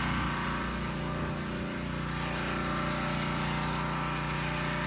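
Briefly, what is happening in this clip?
Claw hammer striking nails into a wooden fence board with sharp metal-on-metal blows.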